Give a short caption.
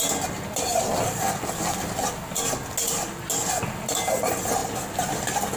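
Metal spatula scraping and knocking against a kadai as sliced onions are stirred, in quick irregular strokes, over the sizzle of the onions frying in oil.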